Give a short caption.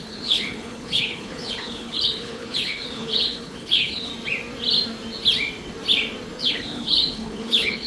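Honey bees buzzing among the flowers, a low steady hum.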